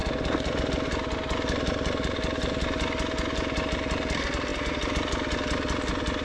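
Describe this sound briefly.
Off-road motorcycle engine idling with a steady beat.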